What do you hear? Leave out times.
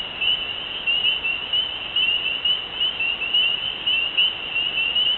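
Night chorus of frogs: many high-pitched short calls repeating and overlapping into one steady, even chorus.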